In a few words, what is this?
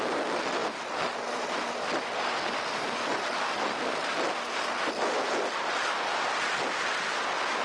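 jet ski engine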